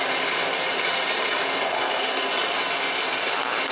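Steady background hum from a running machine, with a light click as a glass tomato-sauce bottle is picked up and a few more clicks of handling near the end.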